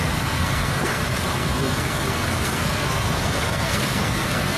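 Street traffic at a busy intersection: a steady low rumble of motor scooters and cars idling at a red light and passing through the crossing.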